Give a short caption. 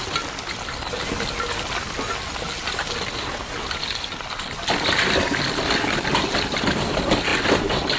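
Sound-designed film soundtrack of dense crackling and rustling, matching tumbling beach rubbish.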